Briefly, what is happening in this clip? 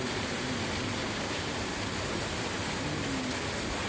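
Steady, even rushing noise.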